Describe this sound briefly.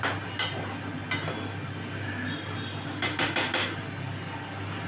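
Metal spoon knocking and scraping against a metal pan while stirring a thick curry.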